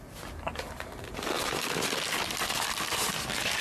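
White paper sandwich wrapper crinkling and rustling as it is folded around a sandwich by hand. It starts about one and a half seconds in and goes on steadily to the end.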